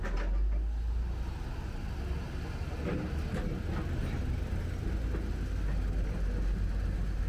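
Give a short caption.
Excavator working: its diesel engine runs with a heavy, steady low rumble.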